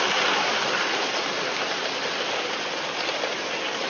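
Coaches of a gauge one live steam model train rolling past on the rails, a steady noise of wheels on track that slowly grows quieter as the train moves away.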